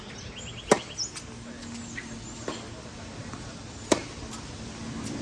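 Tennis ball struck sharply by a racket twice, about three seconds apart, with fainter ball bounces and hits in between during a baseline rally on a hard court.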